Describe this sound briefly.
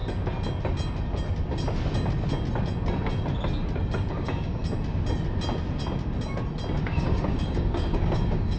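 Freight train of covered hopper cars rolling past at a grade crossing, wheels clacking over the rail joints, while the crossing's teardrop bells ring.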